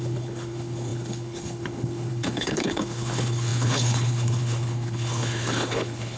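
Clicks and knocks of the grass topper being handled and taken off a reel mower's grass catcher, with a cluster of knocks about two seconds in and another click near the end, over a steady low hum.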